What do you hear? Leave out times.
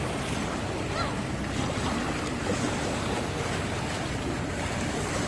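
Small sea waves washing over a rocky seawall and draining back between the stones.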